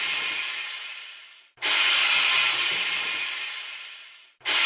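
Hiss of sand trickling through an hourglass, played as a loop: each pass starts abruptly, fades away over nearly three seconds, cuts out for an instant and starts again, about one and a half seconds in and again near the end.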